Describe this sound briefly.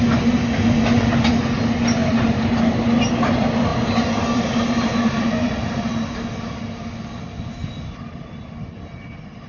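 Long freight train of open ore wagons rolling past on the rails: a steady rolling rumble with a constant drone and scattered wheel clicks.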